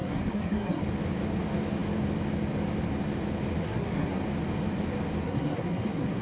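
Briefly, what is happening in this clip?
Cabin sound aboard a 2011 NABI 40-SFW transit bus: mostly noise from its ZF Ecolife six-speed automatic transmission, a steady drone with a single held tone, over a barely audible Cummins ISL9 diesel engine.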